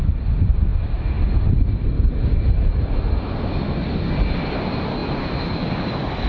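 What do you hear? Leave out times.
Airbus A400M's four TP400 turboprop engines, turning eight-bladed propellers, running loud as the transport aircraft passes low overhead.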